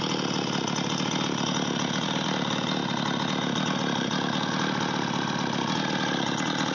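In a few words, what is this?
chainsaw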